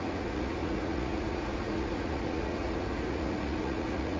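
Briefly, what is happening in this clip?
Steady mechanical hum and hiss with one constant low tone, unchanging throughout.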